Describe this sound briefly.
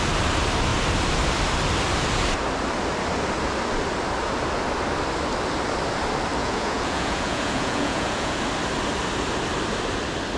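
Steady rush of a mountain river's flowing water.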